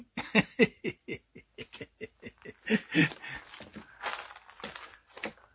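Cat eating raw fish out of a plastic tub: a quick run of small wet clicks and crunches, about four or five a second, thinning out after about three seconds.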